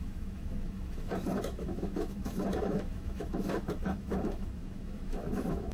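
The centre knob of a round plastic air-conditioning vent being turned by hand to adjust the airflow: irregular plastic clicks and scrapes, over a steady low hum.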